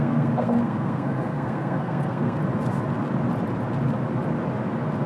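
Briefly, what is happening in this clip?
Steady road and engine noise inside a car's cabin while driving on a highway: a constant rumble with a low hum.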